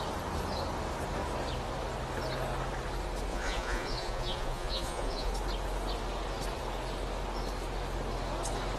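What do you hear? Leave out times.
City street ambience: small birds chirping in short repeated calls over a steady low traffic hum.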